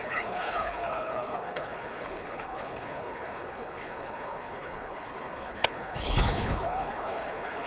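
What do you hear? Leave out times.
Ballpark crowd murmur, many fans talking at once.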